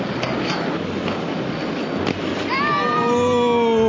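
Inline skate sliding along a metal handrail: a steady scraping hiss with a few sharp clicks. About three seconds in, a long drawn-out shout starts, sliding slightly down in pitch.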